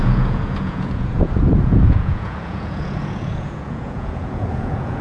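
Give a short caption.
Honda ADV scooter on the move: its single-cylinder engine runs steadily under a haze of wind and road noise.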